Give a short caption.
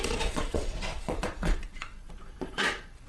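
Light rustling and small taps of hands working satin fabric and a plastic ruler on a cutting mat.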